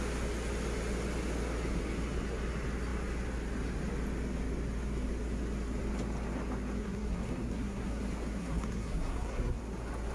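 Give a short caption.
Trailer truck's diesel engine running steadily at cruising speed, heard from inside the cab, over the hiss of heavy rain and tyres on the wet highway.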